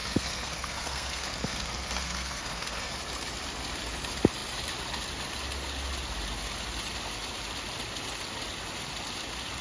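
Steady rushing hiss of a shallow river running over stones, with rain falling. A few sharp taps stand out, the loudest about four and a half seconds in, and the sound cuts off just before the end.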